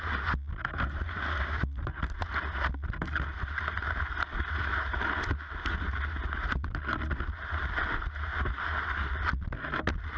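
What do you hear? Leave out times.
Cross-country ski gliding in a set classic track: a steady, loud hiss of snow under the ski with a heavy low rumble of wind and vibration on the microphone.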